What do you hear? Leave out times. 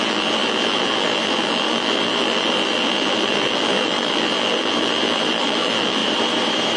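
Small electric mini chopper with a push-down top running steadily with a whine, chopping onions for a spice paste.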